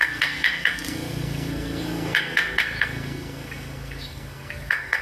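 A heavy metal blade chopping into a red-bud ficus trunk to carve it. The strikes come in three quick bursts of four, about four a second, each with a short metallic ring.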